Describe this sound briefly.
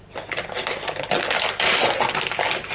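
Christmas wrapping paper being torn and crinkled by hand as a small gift is unwrapped, in several spells of rustling and tearing with short pauses between them.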